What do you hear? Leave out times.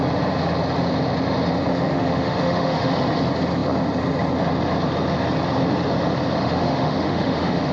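Kubota DC105X combine harvester running steadily, its diesel engine and threshing machinery giving a continuous drone while it cuts standing rice, slowly growing louder as it comes closer.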